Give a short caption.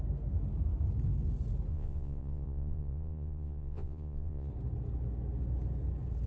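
Steady low rumble of road and engine noise inside a Tata car's cabin while driving, broken by two brief dropouts.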